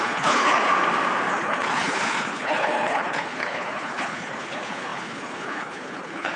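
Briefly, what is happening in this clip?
Ice hockey being played on an indoor rink: a steady scrape of skates on the ice, sticks and puck knocking now and then, and players' voices calling out.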